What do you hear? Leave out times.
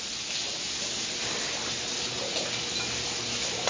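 Shrimp and garlic sizzling on a hot steel flat-top griddle, a steady frying hiss, while a metal spatula works across the cooking surface.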